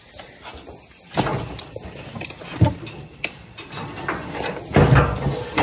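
Clunks and knocks of someone climbing into a skid-steer's steel cab, with handling rustle between them. The loudest thump comes about five seconds in.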